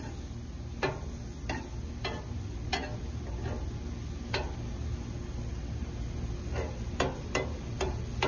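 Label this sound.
spatula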